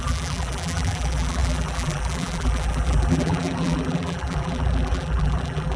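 GMC pickup truck's engine idling: a steady low rumble that swells slightly around the middle and again near the end.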